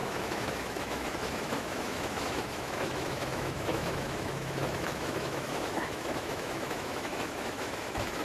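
Steady rain falling on garden plants and soil: an even hiss with a few faint ticks of drops.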